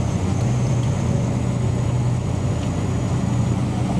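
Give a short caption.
Car engine idling steadily, a low even drone.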